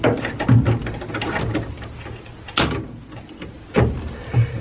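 Insulated side cutters snipping through old car wiring: several short, sharp snips, the crispest about halfway through, with wires and connectors rustling as they are handled in between.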